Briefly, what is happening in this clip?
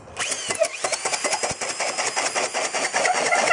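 Heavy-duty electric drill spinning a conical pole-sharpening head that shaves a point onto a timber post.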